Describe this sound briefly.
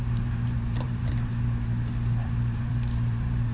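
Steady low electrical hum.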